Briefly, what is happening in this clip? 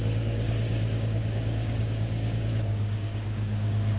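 Infiniti Q70's 3.7-litre VQ37VHR V6, fitted with 2.5-inch cold air intakes, idling steadily just after a cold start.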